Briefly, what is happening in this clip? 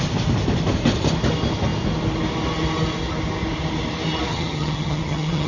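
Intermodal container flat wagons of a freight train rolling past, most of them empty.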